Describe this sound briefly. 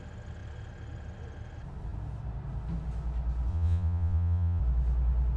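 KiHa 110 diesel railcar idling with a steady drone.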